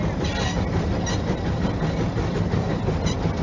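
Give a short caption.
Case 150 steam traction engine and the gang plow it pulls, running under load with a steady heavy rumble and clatter.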